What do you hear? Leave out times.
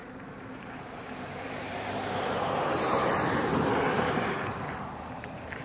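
A vehicle driving past.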